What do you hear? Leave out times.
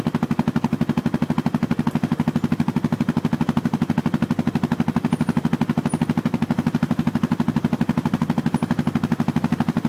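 Quad bike engine running steadily, with a rapid, even pulse that holds at the same loudness throughout.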